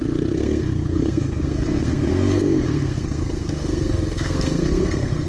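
Kawasaki KLX pit bike's small single-cylinder four-stroke engine running hard under the rider, revs rising and falling with the throttle over a bumpy dirt trail, heard from on the bike. A few sharp rattles come through in the second half.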